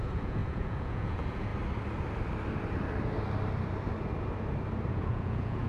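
Engine and road noise of a moving vehicle, heard from on board: steady and mostly low-pitched, with a hiss above it.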